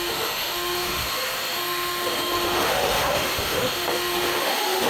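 Electric hand mixer running steadily, its beaters whisking cream cheese, cream and lemon juice in a mixing bowl, with one sharp knock about four seconds in.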